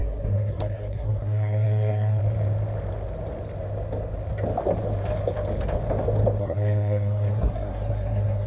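Twin outboard motors running steadily as the boat travels, a constant drone under the rush of water along the hull, with a few light knocks.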